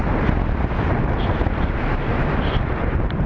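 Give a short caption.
Steady rush of wind over the microphone of a camera riding on an unpowered radio-controlled glider in flight, with small swells in the rush and no motor sound.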